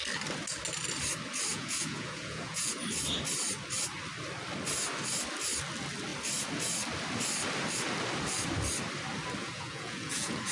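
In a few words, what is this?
spray paint can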